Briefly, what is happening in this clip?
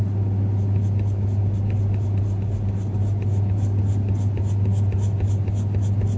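Coloured pencil scratching on hot-pressed watercolour paper in quick, short flicking strokes, over a steady low hum.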